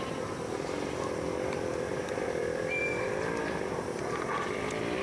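Distant mototaxi engine running, its pitch wavering up and down as it travels through the town.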